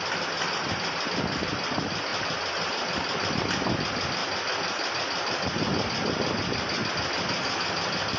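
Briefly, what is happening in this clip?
Hydraulic pump of a compression testing machine running steadily as it presses a concrete paver block under a rising load.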